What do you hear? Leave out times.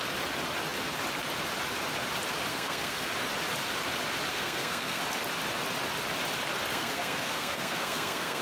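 Steady rain falling on the leaves of palms and garden trees: an even hiss of many drops that holds level throughout.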